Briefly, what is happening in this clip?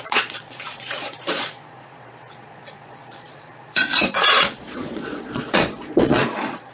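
Irregular clicks, taps and rustling from objects being handled on a desk, coming in bursts.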